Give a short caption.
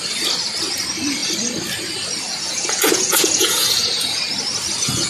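Close-up eating sounds from a person eating by hand.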